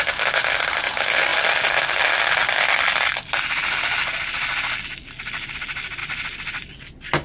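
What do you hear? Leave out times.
Scattered knocks, scrapes and crackles of plant pots and potting soil being handled.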